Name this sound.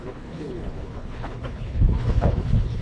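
catcher's mitt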